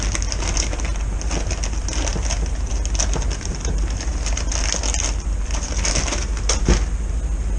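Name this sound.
plastic bag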